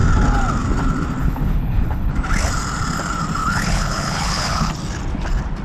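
Small 1/16-scale electric RC car's motor and ESC whining as it is driven across concrete, with a higher whine from about halfway that cuts off suddenly near the end, over a steady low rumble.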